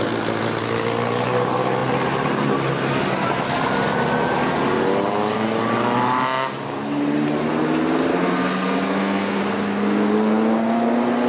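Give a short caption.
Rally and hill-climb cars passing one after another in a line, several engines overlapping, their pitch rising and falling as each car accelerates and goes by.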